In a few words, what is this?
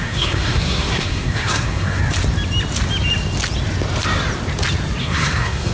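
crow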